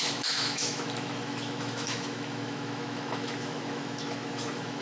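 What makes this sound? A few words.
kitchen appliance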